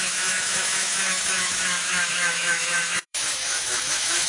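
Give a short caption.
Electric angle grinder running with a steady high whine as it sands a wooden axe handle and grinds steel, its pitch sagging briefly under load and cutting off abruptly several times.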